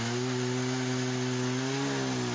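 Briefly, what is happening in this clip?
Handheld chainsaw cutting into a hard maple slab, its pitch dipping over and over as the chain bogs in the wood.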